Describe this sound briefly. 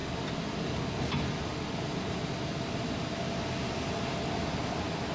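A UTDC CLRV streetcar running along the track, heard from inside the cabin.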